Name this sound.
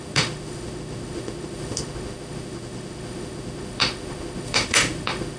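clicks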